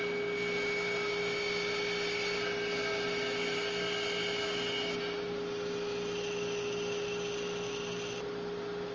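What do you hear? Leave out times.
A bandsaw runs with a steady hum while its blade cuts through two stacked plywood pieces along a curved line. The cutting noise comes and goes in three stretches as the work is fed and turned, with a single click in the quieter middle part.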